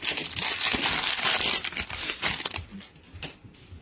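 Foil wrapper of a 2023 Panini Prizm Football card pack torn open and crinkled by hand, a dense crackle that eases off about three seconds in.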